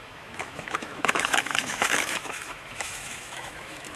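Paper coffee bag crinkling and rustling as ground coffee is scooped out of it, a flurry of crackly rustles from about half a second to two and a half seconds in, then quieter.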